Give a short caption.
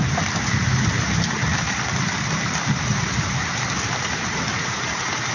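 Heavy rain pouring down in a steady hiss.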